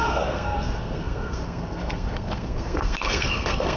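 Metal baseball bat striking the ball once, a single sharp ping about three seconds in, over low ballpark ambience.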